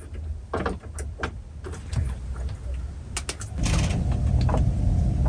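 Electric sewing machine working through glue-backed Velcro: a few clicks and knocks from the mechanism, then the machine runs steadily and louder from about three seconds in, until it stops suddenly. The glue on the Velcro keeps the machine getting stuck.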